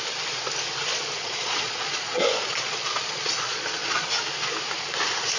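Outdoor ambience: a steady high hiss of insects with scattered faint clicks, and one short low sound about two seconds in.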